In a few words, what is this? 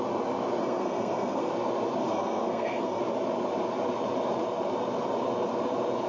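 blacksmith hammer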